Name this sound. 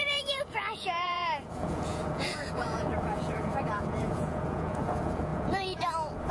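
child voice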